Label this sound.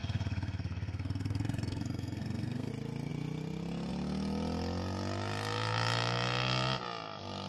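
motorcycle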